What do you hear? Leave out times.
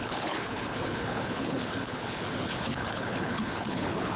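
Korean pancakes (jeon) sizzling in oil on a flat griddle, with scattered clicks and knocks of a spatula or turner.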